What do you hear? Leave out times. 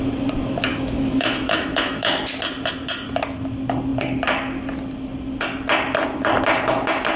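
Chipping hammer striking a freshly laid 6013 stick weld to knock off the slag.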